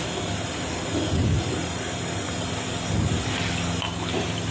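A Honda GX120 carburetor's float bowl being taken off by hand. There is soft handling of small metal parts over a steady hiss, and a single sharp click about four seconds in.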